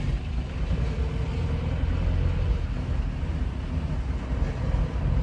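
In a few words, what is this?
fountain, vehicle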